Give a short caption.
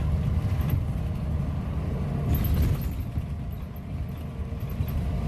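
Scania L94UB single-decker bus running on the road, heard from inside the saloon.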